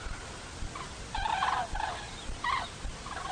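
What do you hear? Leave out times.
A flock of cranes calling in flight: many short, rolling bugling calls overlapping one after another, with no pause.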